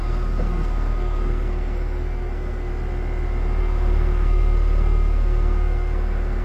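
Outdoor air-conditioner condensing unit running steadily while being charged with refrigerant: a low compressor-and-fan hum with a few steady whining tones, swelling a little around the middle.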